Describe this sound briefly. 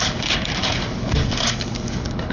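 Hands handling a diamond painting canvas and its clear plastic cover.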